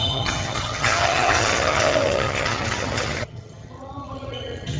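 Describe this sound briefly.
Volleyball game in a gymnasium: players and spectators shouting and cheering, with sharp thuds of the ball being struck and hitting the floor, echoing in the hall.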